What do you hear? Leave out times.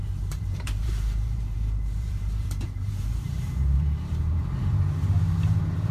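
1941 Yellow Coach PDG4101 bus's Detroit Diesel engine running as the bus moves off at low speed, heard from inside the coach.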